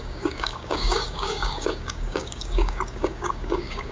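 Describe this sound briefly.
Close-miked chewing and biting of chicken gizzard curry with rice, wet and crunchy mouth sounds, with a metal spoon clicking and scraping against a steel plate.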